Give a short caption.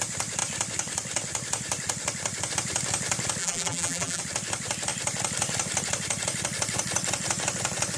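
Hand-made brass vacuum-operated model engine running steadily, its moving parts making a rapid, even ticking over a steady hiss.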